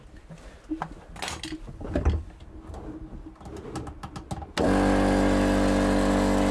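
Clicks and rustles as the coiled air hose and blow gun are handled. About halfway through, an SGS air compressor switches on and runs loudly and steadily, its motor and pump giving an even hum.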